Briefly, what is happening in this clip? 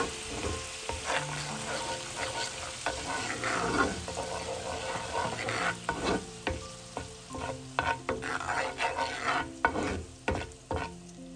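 Food frying in a pan, with a utensil stirring and scraping against it in quick clicks over the sizzle.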